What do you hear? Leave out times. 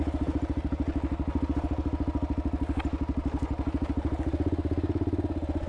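Kawasaki KLR650's single-cylinder four-stroke engine running at low trail speed, swelling briefly several times as the throttle is opened over the rough ground. A few sharp knocks and clatters sound over it.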